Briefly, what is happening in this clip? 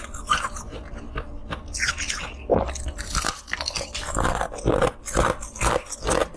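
Close-miked biting and chewing of hard frozen purple ice bars.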